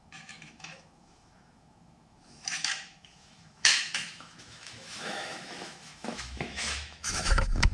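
Metal hand tools being handled and set down on a concrete floor: scattered clinks and knocks, the sharpest about three and a half seconds in, then a stretch of rustling with heavier low bumps near the end.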